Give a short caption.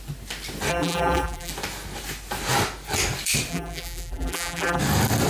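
Box cutter slicing the packing tape along the top of a large cardboard box: irregular scrapes, knocks and cardboard rustling.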